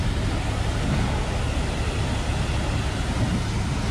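High-pressure washer wand spraying water against a truck's chrome front bumper and the wet concrete floor: a steady hiss over a low hum.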